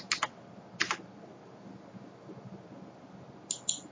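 Computer keyboard keystrokes typing a number into a field: a quick run of key taps at the start, two more about a second in, then two clicks near the end.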